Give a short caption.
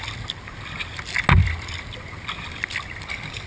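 Kayak being paddled across calm water: soft, irregular splashes and drips from the paddle strokes, with water lapping at the hull.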